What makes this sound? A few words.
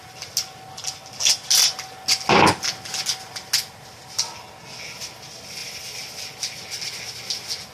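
beads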